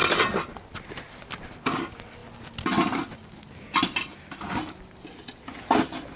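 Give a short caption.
Dishes and pots clattering and clinking as they are handled, in a series of irregular knocks with short pauses between them.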